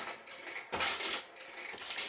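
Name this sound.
slot machine payout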